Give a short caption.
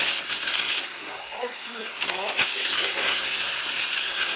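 Motorized plastic toy train running along plastic track, heard from a camera riding on the train.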